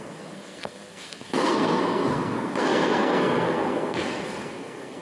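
Tennis balls being hit by rackets and bouncing on the court, about five sharp impacts, each with a long echo in the large indoor hall; the two loudest come about one and a half and two and a half seconds in.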